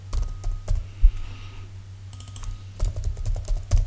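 Typing on a computer keyboard: two runs of quick keystrokes with a pause of about a second between them, over a low steady electrical hum.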